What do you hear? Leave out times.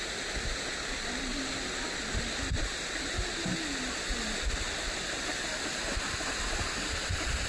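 Steady rush of flowing water, as from a stream or small waterfall.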